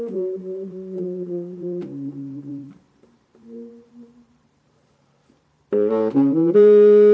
Dirk Raulf bass sax solo
open air performance during gallery opening